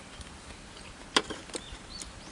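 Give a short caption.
Chopsticks clicking a few times against a cup or dish while eating noodles.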